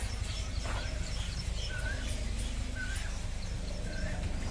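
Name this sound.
bird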